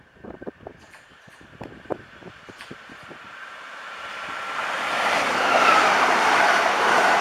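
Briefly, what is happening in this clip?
Electric multiple-unit trains running into the station.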